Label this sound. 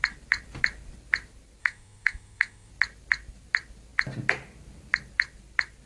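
water tap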